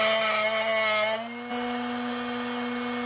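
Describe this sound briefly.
Drill Doctor XPK bit sharpener motor running with a steady hum.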